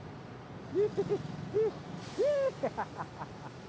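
Stir-frying in a wok over a high flame: a steady low rush of the fire, with a brief loud hiss as the wok flares up about two seconds in. Short shouts break in over it.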